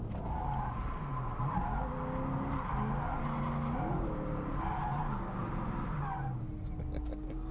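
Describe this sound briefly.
Lexus IS200's swapped Toyota 1UZ V8 revving up and falling back over and over while drifting, with tyres squealing.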